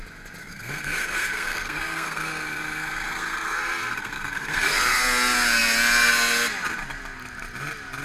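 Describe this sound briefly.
Ski-Doo MXZ snowmobile's two-stroke engine revving up and down as the sled works through deep snow.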